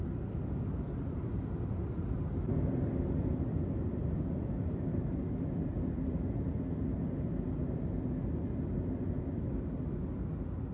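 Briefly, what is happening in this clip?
Steady cabin noise inside a Boeing 737-700 in cruise flight: the even low rush of its CFM56-7B turbofan engines and the airflow over the fuselage, with a faint steady hum under it.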